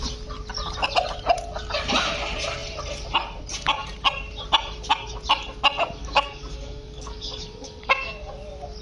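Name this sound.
chicken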